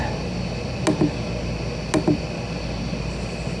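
Two light clicks about a second apart, from the front-panel buttons of an AmHydro IntelliDose dosing controller being pressed to step through its menus.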